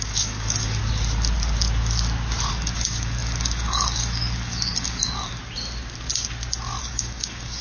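Wood campfire crackling with scattered sharp pops, over a low steady hum. A bird gives a soft short call about every second and a half, and small birds chirp now and then.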